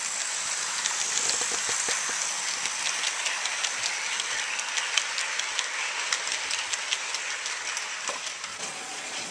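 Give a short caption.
HO scale model passenger train, an E8 diesel with its coaches, running on the layout track: a steady whirring rattle with many fine clicks from the wheels on the rails.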